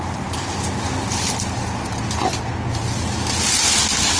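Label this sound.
rustling leaves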